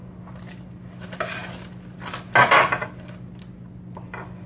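Wooden spoon scraping and spreading thick cake batter in a parchment-lined baking pan: two short scrapes about a second and a half and two and a half seconds in, the second the louder, then a few light taps near the end.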